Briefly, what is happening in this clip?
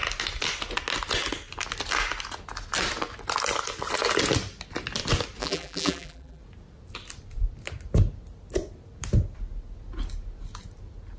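Plastic slime and clay packaging being handled and opened by hand: scattered clicks and crackles of plastic jars and lids.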